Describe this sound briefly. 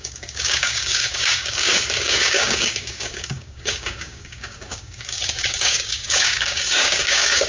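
Foil wrappers of Bowman Platinum baseball card packs crinkling and tearing as they are opened by hand, in irregular bursts with short lulls between.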